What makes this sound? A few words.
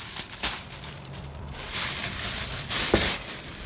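plastic bag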